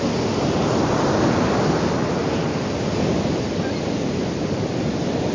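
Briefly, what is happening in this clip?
Ocean surf breaking and washing up a sandy beach.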